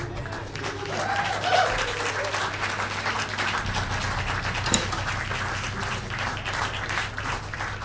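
Applause, fairly faint, a dense patter of many hands clapping that thins out toward the end.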